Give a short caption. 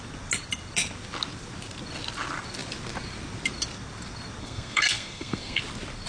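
Dinner-table clinks of cutlery, plates and glasses at intervals.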